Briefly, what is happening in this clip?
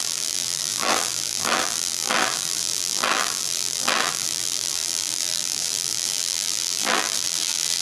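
Kitchen knife chopping carrot on a wooden cutting board.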